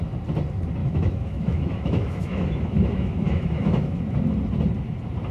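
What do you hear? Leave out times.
Running noise of the Kuroshio limited express heard inside the passenger car: a steady low rumble of wheels on rail.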